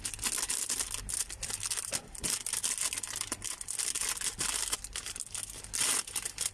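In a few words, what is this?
plastic bag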